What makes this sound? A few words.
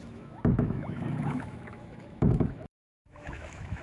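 canoe paddle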